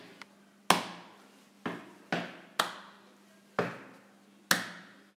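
Body percussion with hands and shoes: about eight sharp claps and stomps in an uneven beat, each dying away quickly, over a faint steady hum. The hits stop near the end.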